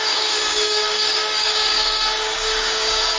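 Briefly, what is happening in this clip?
Rotary tool spinning a small inverted cone burr, engraving antler: a steady high whine with a grinding hiss as the burr cuts.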